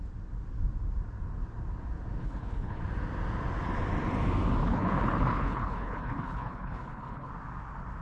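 A vehicle passes by, its noise swelling to a peak about four and a half seconds in and then fading, over a steady low rumble of wind on the microphone.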